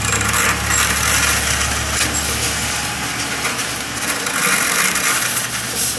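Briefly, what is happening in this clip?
A sharp bench chisel paring thin shavings off a small block of wood by hand: a series of short, crisp slicing scrapes at an uneven pace.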